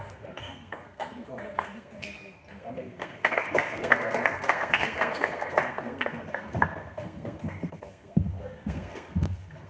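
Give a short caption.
Table tennis ball clicking against bats and table in rallies, a quick series of sharp pocks, with short louder stretches of voices between points.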